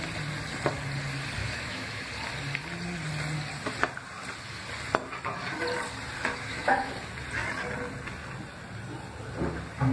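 Papad snack sticks sizzling in hot oil in a frying pan while a steel slotted skimmer stirs them. Sharp metal clicks against the pan come every second or so from about half a second in.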